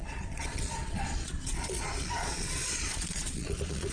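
Dogs barking faintly from upstairs, heard as a few short pitched calls in the first half. Light clicks from trading cards and plastic card holders being handled on the table.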